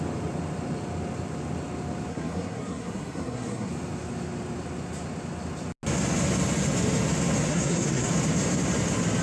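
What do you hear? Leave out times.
Interior of a MAZ-105 articulated city bus on the move: engine and drivetrain running under road and tyre noise, with whining tones that rise and fall as the bus speeds up and slows.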